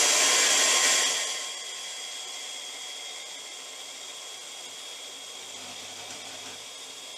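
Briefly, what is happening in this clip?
Milwaukee M18 Fuel Deepcut cordless bandsaw, fitted with a thin 12/14 variable-pitch metal blade, cutting through 1/4-inch hot rolled steel flat bar.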